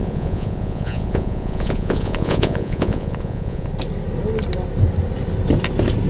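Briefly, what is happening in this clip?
Boat engine running steadily.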